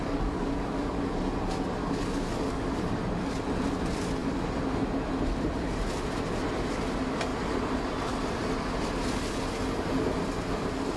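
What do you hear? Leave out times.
Steady engine drone and road noise from inside a truck cab cruising at highway speed, the engine holding an even pitch without revving or shifting.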